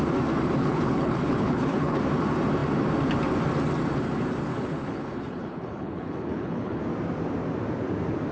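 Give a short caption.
Airbus A320 cabin noise in flight: a steady low rush of airflow and engines.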